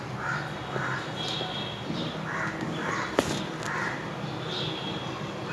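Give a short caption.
A bird calling over and over in quick runs of four to six calls, with pauses between the runs, over a steady low hum.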